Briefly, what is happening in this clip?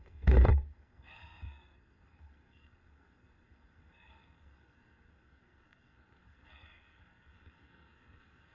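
A motorcycle engine heard from an onboard camera, running hard, its revs rising and falling through gear changes.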